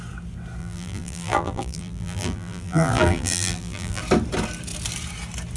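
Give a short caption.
A few metal clanks, knocks and scrapes as the cast iron exhaust manifold on a 5.3 Vortec V8 is worked loose and lifted out of the engine bay.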